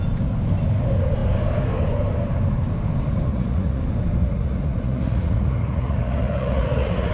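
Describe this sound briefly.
Light rail train running, a steady low rumble.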